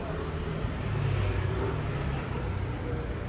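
City street ambience: a low traffic rumble that swells as a vehicle passes a little over half a second in, with indistinct voices of passers-by.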